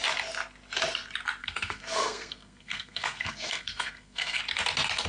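Computer keyboard typing in several quick bursts of keystrokes with short pauses between them.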